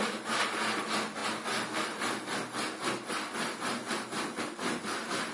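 Electric countertop blender running, grinding chillies, onions and carrot into a thick paste; its motor noise pulses evenly, about four beats a second.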